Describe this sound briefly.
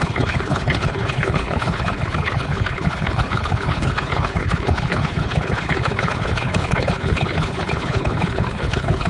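Small vintage stationary engines running steadily with a fast, even beat.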